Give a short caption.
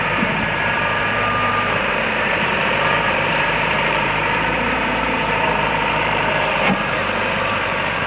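Bobcat 853 skid steer's diesel engine running steadily as the machine drives and turns, its pitch rising and falling a little.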